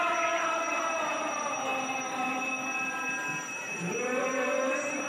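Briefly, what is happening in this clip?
Odia kirtan group singing long, drawn-out notes together in chorus.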